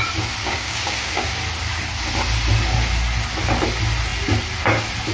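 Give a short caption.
Sliced onion and capsicum sizzling in hot oil in a non-stick frying pan. The sizzle picks up as chopped tomato is dropped in, and the spatula clicks against the pan a few times as the vegetables are stirred.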